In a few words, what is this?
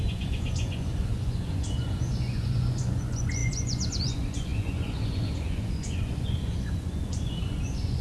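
songbird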